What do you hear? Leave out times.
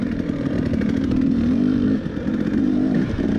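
Enduro dirt bike engine running loud under constantly changing throttle.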